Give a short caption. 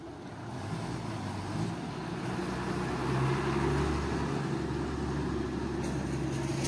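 Old Leyland bus with a Hino diesel engine pulling away and driving past.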